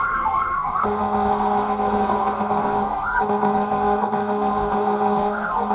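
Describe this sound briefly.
Fire truck siren on an emergency run.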